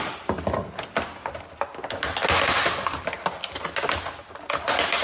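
Stiff clear-plastic clamshell packaging crackling and snapping as it is pried open by hand and parts are pulled out. There are irregular sharp clicks throughout, with a longer crinkle about halfway through.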